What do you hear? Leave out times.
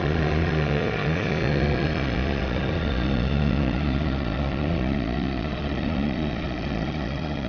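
Outboard motor of a small open motorboat running at speed as it passes.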